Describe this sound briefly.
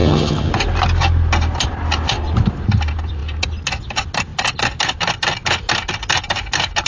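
Irregular clicks and knocks of metal seat-base hardware, the rails and mounting mechanism under a van seat, being worked loose by hand.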